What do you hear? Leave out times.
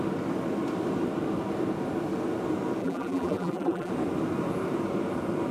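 Forge running nearby with a steady rushing noise while a hot steel billet is twisted in a vise.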